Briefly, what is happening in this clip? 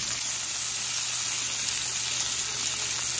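Thick ribeye steak sizzling steadily in its rendered fat on a Blackstone E-Series electric griddle, held on its edge with tongs so the fat cap and sides sear and crust.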